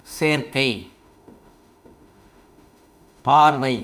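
Marker pen writing on a whiteboard, the strokes faint, with a man's voice speaking briefly near the start and again near the end.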